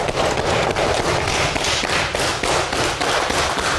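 Cupped hands slapping a leg through trousers in quick, even succession, several firm pats a second, a qigong cupping self-massage working slowly up from the ankle.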